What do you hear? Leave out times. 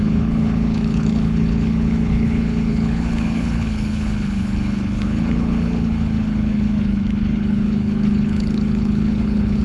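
Can-Am ATV engine running steadily under way on a muddy trail.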